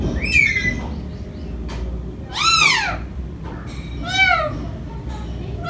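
Caged green parakeet giving several drawn-out calls, each rising then falling in pitch, the loudest about three seconds in.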